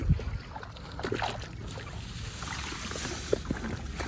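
Muddy irrigation water sloshing and trickling in a flooded furrow, with a few soft splashes and squelches in the mud.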